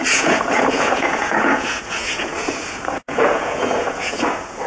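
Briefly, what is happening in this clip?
A sewer inspection camera's push cable being pulled back by hand: irregular clicks, ticks and scraping of the cable handling.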